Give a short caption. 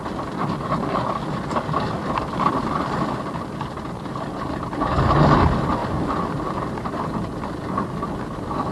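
Storm wind and rain buffeting a car, heard from inside the cabin through a dashcam microphone.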